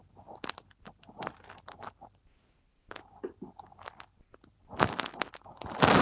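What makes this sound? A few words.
handling noise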